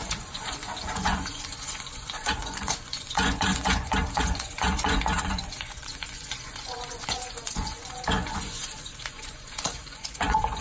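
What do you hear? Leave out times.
Hot oil crackling and sizzling in a nonstick frying pan, with a nylon spatula scraping and tapping the pan as leftover bits of fried egg are pushed around.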